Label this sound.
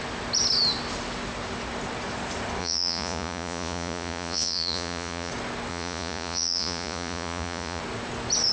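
bird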